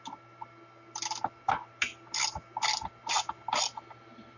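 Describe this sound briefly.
Hand tools and metal parts clicking and clinking during disassembly of a Milwaukee 6238-20 portable band saw.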